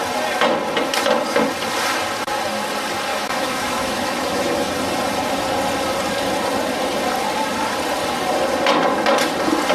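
Two springboard dives: the board knocks at each takeoff and the diver splashes into the pool, about half a second in and again near the end, over a steady hiss.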